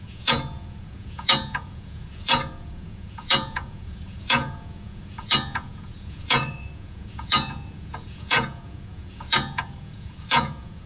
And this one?
Sound effects > Objects / House appliances
Wall clock tick from an old pendulum clock. The clock was made from scavenged parts by a Northumbrian miner and is known as a "wagadawa" (wag on the wall). Recorded using a Zoom H5 Studio and FEL Clippy XLR microphone.